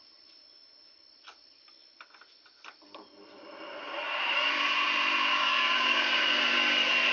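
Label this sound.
electric motor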